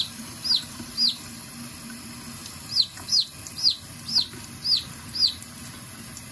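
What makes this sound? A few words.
chick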